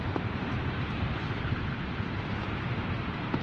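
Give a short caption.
Steady, rain-like hiss of a city street in a wet snowstorm, with a few faint ticks scattered through it.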